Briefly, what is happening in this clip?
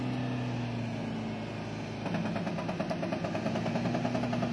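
Toyota Hilux pickup's engine running steadily under load as the truck crawls through deep mud.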